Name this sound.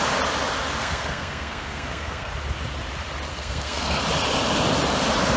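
ocean waves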